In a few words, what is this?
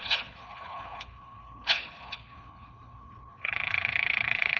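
telephone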